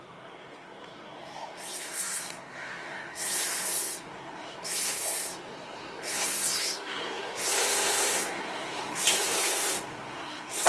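Repeated hard puffs of breath blown through a homemade two-straw atomizer sprayer: about seven hissing blasts, each under a second, roughly one every second and a half, starting about one and a half seconds in.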